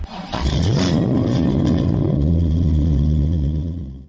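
Car engine starting about a quarter second in, revving up, then running steadily.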